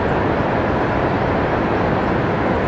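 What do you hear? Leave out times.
Steady rushing outdoor ambience, an even roar with faint high chirps over it now and then.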